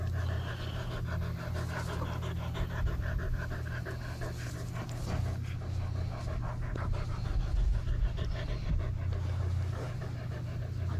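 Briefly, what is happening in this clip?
A dog panting rhythmically in quick, short breaths.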